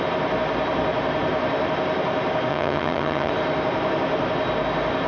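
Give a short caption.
Old metal-turning lathe running and turning a shaft: a steady mechanical whir of the spindle and gearing with a constant whining tone.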